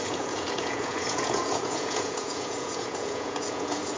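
Jaggery syrup boiling in a steel pot, a steady bubbling hiss as a spoon stirs it. The syrup is being cooked down toward half-string consistency.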